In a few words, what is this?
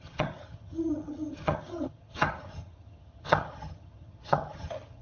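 knife chopping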